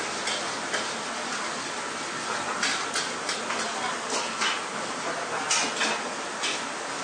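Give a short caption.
Metal ladle clanking and scraping against a steel wok in irregular strikes as noodles are stir-fried, over a steady hiss.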